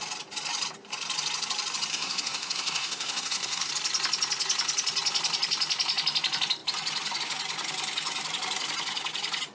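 Handsaw cutting through a wooden Euro pallet board in fast, steady back-and-forth strokes. There are short breaks about half a second in, and the sawing stops near the end.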